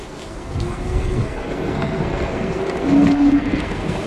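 Zero 10X dual-motor electric scooter climbing a steep asphalt lane: low rumble of tyres on the road and wind across the microphone, growing louder as it goes, with a short steady hum about three seconds in. It is running in eco mode, so it climbs without full power.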